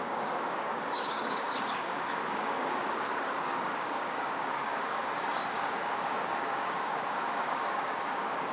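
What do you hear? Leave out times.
Outdoor ambience: small birds chirping in short scattered calls over a steady hum of background noise that slowly grows louder.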